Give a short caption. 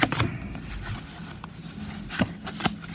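Pokémon trading cards being handled, slid against each other and fanned out, giving scattered soft clicks and snaps.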